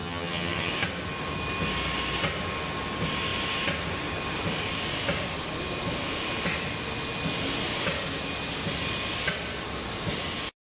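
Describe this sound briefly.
Automatic roll-to-roll flat screen printing machine running through its print cycle.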